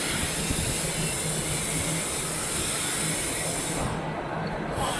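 Factory background noise: a steady high hiss over a low rumble. The hiss cuts off about four seconds in and comes back briefly near the end.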